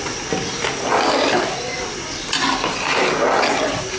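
Long metal slotted spoon stirring soaked rice through boiling liquid in a large aluminium pot, with sloshing and two sharp clinks of the spoon against the pot.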